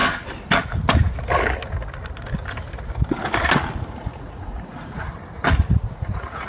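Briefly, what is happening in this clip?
Stunt scooter's urethane wheels rolling over a concrete driveway during a fakie slider, with about half a dozen sharp clacks as the deck and wheels knock and scrape against the ground.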